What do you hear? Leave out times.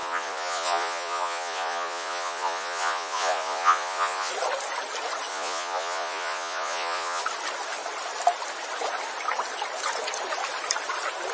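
Running water, a small stream babbling steadily, with many small sharp ticks and plops through it.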